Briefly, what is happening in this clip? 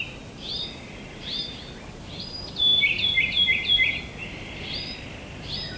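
Birds calling: runs of short chirps, each note dropping quickly in pitch, repeated through the whole stretch.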